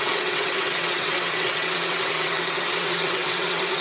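A kitchen appliance's motor running steadily: an even whirring noise with a low, constant hum, no change in speed.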